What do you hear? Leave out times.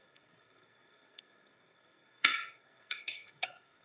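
Eating sounds at a meal.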